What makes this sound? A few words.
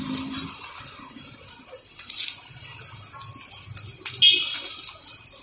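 griddle frying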